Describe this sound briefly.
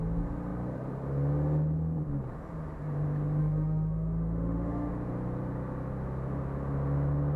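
Car engine and road rumble heard from inside the cabin.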